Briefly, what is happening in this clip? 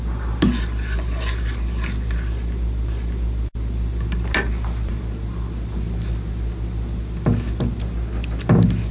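Glossy wet slime being worked by hand.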